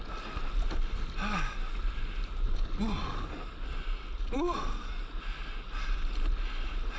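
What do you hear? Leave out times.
Sea water sloshing and splashing against a camera held at the surface, with a steady low rumble of water and wind on the microphone.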